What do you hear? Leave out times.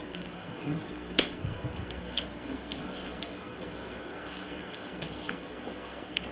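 Metal knife and fork clinking and scraping on a plate while cutting food.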